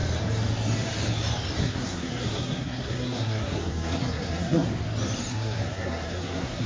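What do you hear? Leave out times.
Electric RC racing buggies running laps on an indoor track, with a few sharp knocks over a steady low hum and background chatter.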